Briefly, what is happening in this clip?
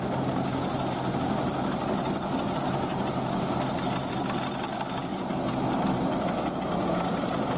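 Tracked combine harvester running steadily while cutting: the engine's drone mixed with the rattle of the reel, cutter bar and threshing machinery.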